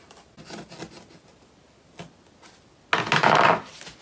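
A craft knife scraping faintly along a foam core board in a few short strokes. About three seconds in, a loud crackling snap of under a second as the board is bent up and breaks along the scored line.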